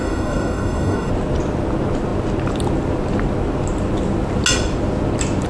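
A person quietly chewing a mouthful of soft hard-boiled egg salad with mayonnaise, with faint small mouth sounds. A single sharp click sounds about four and a half seconds in.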